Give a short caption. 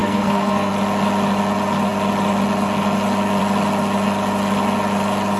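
Food processor motor running steadily with its blade whizzing, a constant even hum, while melted butter is poured in slowly to emulsify the eggs into a béarnaise sauce.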